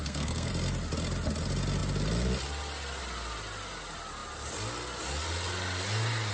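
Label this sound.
car engine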